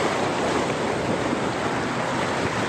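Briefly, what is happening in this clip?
Water rushing and splashing down an open waterslide flume as a rider slides through it, heard close on the rider's camera with wind on the microphone.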